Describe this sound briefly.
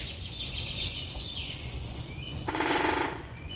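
Songbirds singing from the bird video on the television.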